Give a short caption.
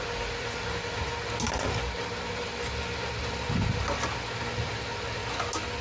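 Hands working wires inside a voltage stabilizer's sheet-metal case: scattered clicks, taps and rustles of wire and metal.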